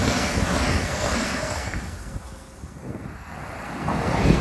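Two coupled Class 387 electric multiple units running through the station at speed, a steady rush of wheel and air noise that fades away about one and a half seconds in. Near the end a Class 345 electric train approaches, its noise growing louder.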